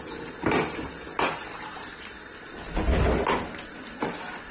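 Metal ladle clinking and scraping against the side of a large stainless steel pot while stirring a thick tomato, eggplant and pepper mixture, with about half a dozen sharp clinks spread unevenly through the stir.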